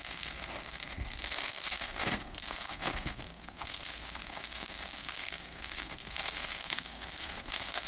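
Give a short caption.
Pink floam slime packed with foam beads being squeezed and pressed by hand, giving a dense run of irregular crunchy crackles and pops, with louder bursts now and then.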